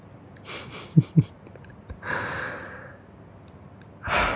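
A man breathing close to the microphone. About a second in there are quick breaths with two short soft hums and mouth clicks, a long sigh-like exhale follows, and another breath comes near the end.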